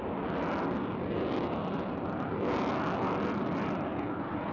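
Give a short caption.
Jet noise from a Saab JAS 39E Gripen's single General Electric F414G turbofan during a fighter display.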